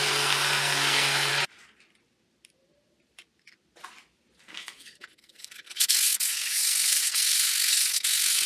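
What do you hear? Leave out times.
Power sander fitted with a P180 mesh abrasive disc, sanding a glued-up mahogany board.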